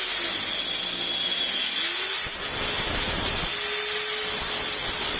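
Handheld electric tile cutter (angle-grinder type) cutting through a ceramic tile. Its disc is at full speed, giving a loud, steady grinding noise with a high whine over it. The noise starts abruptly.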